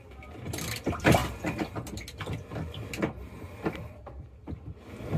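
Needle-nose pliers clicking and scraping against the plastic agitator in a top-load washer tub as it is worked loose from its shaft, a string of irregular knocks and scrapes. The agitator is stuck on the shaft by corrosion.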